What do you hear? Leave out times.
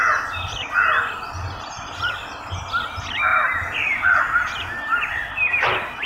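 Several birds chirping and calling outdoors, a busy stream of short, varied chirps and quick whistled glides over faint background hiss.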